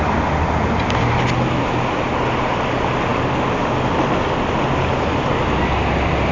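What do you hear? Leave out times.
Steady rushing of a flooded, fast-flowing river.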